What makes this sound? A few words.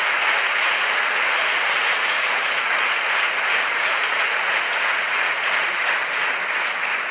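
applause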